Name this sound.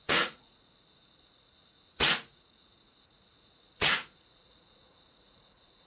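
airsoft pistol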